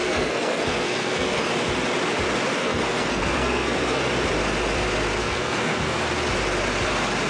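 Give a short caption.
Small skydiving jump plane's piston engine and propeller running steadily, heard from inside the cabin as a loud continuous drone with a steady hum through it.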